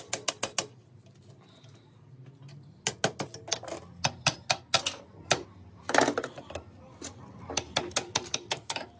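Small hammer tapping on a steel truck tie rod end in quick runs of light metallic strikes, with short pauses between the runs. The loudest strike comes about two-thirds of the way through.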